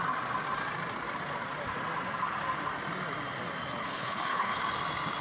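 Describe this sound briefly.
Steady diesel engine sound from a sound-fitted OO gauge model Class 37 locomotive, heard over the chatter of a crowd in an exhibition hall.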